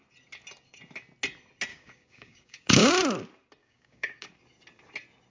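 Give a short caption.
Handheld power driver with a socket spinning the head nuts off a motorcycle cylinder head.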